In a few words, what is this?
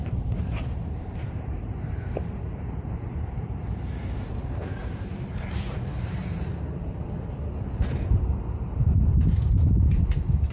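handling noise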